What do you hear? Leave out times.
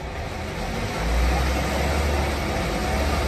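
Single-decker bus's diesel engine heard from inside the passenger saloon.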